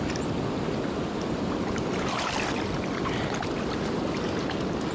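Steady rush of flowing river water, with a brief swishing noise about two and a half seconds in.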